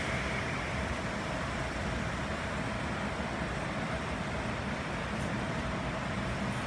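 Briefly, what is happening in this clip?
Steady background rumble and hiss with a faint, thin steady hum.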